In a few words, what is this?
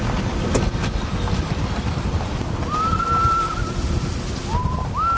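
whistling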